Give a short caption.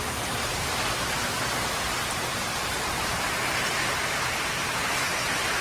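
Heavy rain falling steadily on a lawn and trees: an even hiss of rain throughout, with a few brief low thumps.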